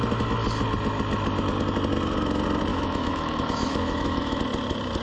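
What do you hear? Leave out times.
Dirt bike engine running at low trail speed close to the microphone.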